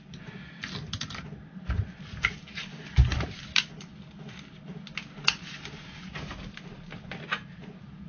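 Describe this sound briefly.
Tools and bolts clicking and knocking as a motorcycle's radiator mounting bolts are undone.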